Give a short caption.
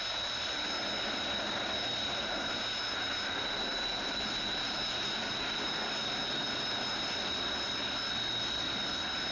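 Kawasaki T-4 jet trainers' turbofan engines running as the jets taxi on the ground: a steady, high-pitched whine over an even rushing engine noise.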